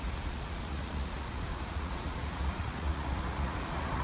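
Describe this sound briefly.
Outdoor ambience.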